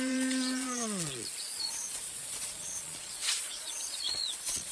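Spotted hyena giving one long, low call about a second and a half long that rises, holds and then falls away. Faint bird chirps follow.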